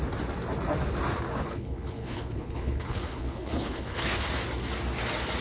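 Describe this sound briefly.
Latex balloons rubbing and squeaking against each other as a balloon cluster is twisted and locked into place on the column.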